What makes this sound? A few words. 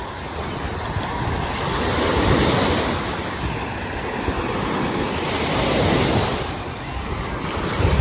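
ocean waves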